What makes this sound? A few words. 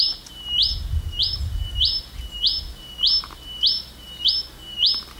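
bird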